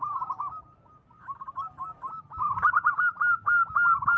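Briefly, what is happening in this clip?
Zebra doves (perkutut) cooing.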